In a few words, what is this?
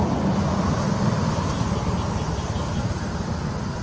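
background noise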